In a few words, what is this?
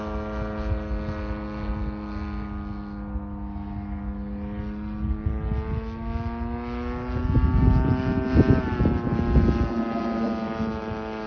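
model airplane engine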